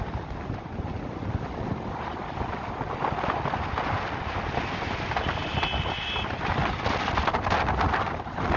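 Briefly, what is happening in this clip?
Wind buffeting the microphone while filming from a moving car, over the low rumble of the car on the road.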